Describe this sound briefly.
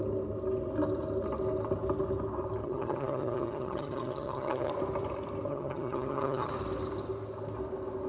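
Double bass played through a looper, building a steady drone of several held tones layered over a low rumble.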